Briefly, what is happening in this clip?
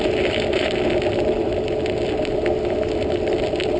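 Bicycle rolling steadily along a trail behind a pulling dog team: continuous tyre and ride noise with a steady hum underneath.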